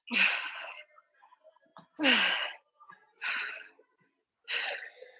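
A person's forceful, breathy exhalations, five in all, one with each jump of a banded jumping exercise, about every one and a half seconds.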